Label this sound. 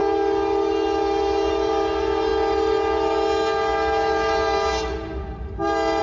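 train horn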